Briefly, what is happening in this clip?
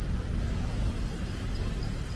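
Steady low rumble with a noisy haze over it, holding level throughout.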